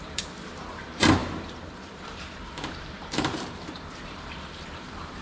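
Two knocks on the kayak over a steady low background noise: the louder one about a second in, a smaller one about two seconds later.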